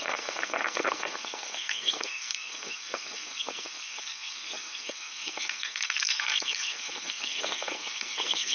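Irregular crackling and rustling of dry brush as elephants move through and feed on shrubs. The loudest flurry of snaps comes about six seconds in, and the sound breaks off sharply just before the end.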